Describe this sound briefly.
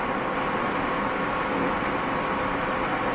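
Running sound inside a Tobu 30000 series electric train's motor car at steady speed: an even rumble of wheels on rail with a constant hum from the traction equipment.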